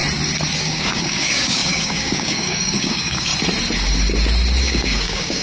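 Footsteps in rubber boots on a dirt path, an uneven run of soft steps, with a low rumble joining about four seconds in.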